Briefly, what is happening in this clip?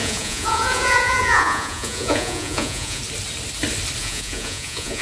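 Long beans sizzling in a steel wok while a metal spatula stirs them, scraping and clicking against the pan.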